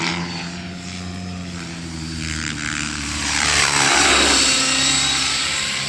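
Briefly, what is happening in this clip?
Align T-Rex 600 radio-controlled helicopter in flight: the buzz of its rotor and drivetrain rises and falls in pitch as it manoeuvres.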